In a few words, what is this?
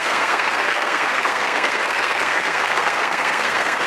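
audience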